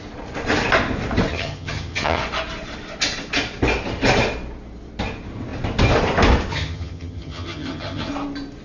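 Knife cutting lemons on a plastic cutting board: irregular knocks and taps of the blade striking the board.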